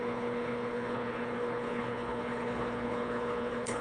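Grizzly G4003 gearhead lathe running with a steady, even hum from its geared headstock during a light cleanup pass on a thread, the tool taking off very little. A single sharp click about three and a half seconds in.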